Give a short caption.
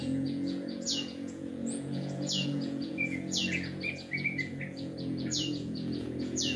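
Long-tailed shrike (cendet) singing.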